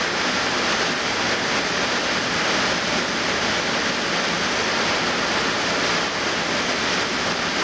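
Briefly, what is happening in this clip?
Waterfall pouring into a rock pool: a loud, steady rush of falling water with no let-up.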